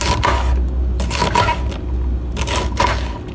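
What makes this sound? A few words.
knife chopping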